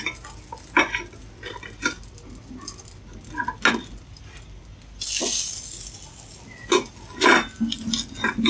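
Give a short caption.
Chopsticks and a metal spatula clicking, scraping and knocking against a nonstick frying pan as pieces of pan-fried vegetarian fish are turned over low heat, with a few louder knocks.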